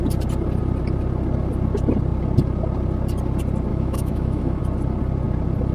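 A steady low hum with scattered faint clicks and ticks, heard inside a small boat's cabin; one tick about two and a half seconds in stands out a little.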